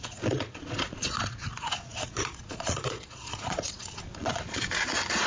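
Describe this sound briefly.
Close-up crunching and chewing of mouthfuls of shaved ice: a dense, irregular run of crisp crackles and snaps, with thicker stretches of crunch now and then.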